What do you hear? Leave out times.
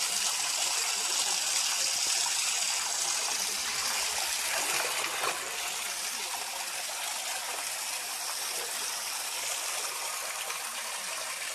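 Spring water pouring steadily through a carved stone spout, a continuous rushing splash.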